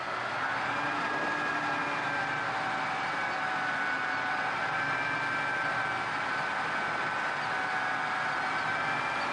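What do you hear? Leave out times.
Cummins NTC 300 diesel engine of a Kenworth C500 roll-off truck running at raised speed, driving the PTO hydraulic pump as the hoist lifts and tilts a loaded roll-off container. A steady whine over the engine drifts slowly up and down in pitch as the engine speed varies.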